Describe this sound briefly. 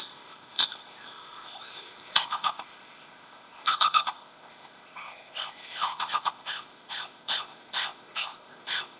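Domestic geese honking.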